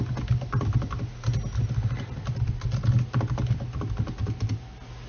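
Typing on a computer keyboard: a quick, uneven run of keystrokes that stops about four and a half seconds in.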